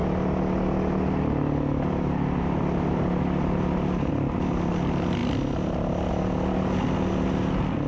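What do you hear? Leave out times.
Dirt bike engine running under way on the street, its pitch rising and falling with the throttle.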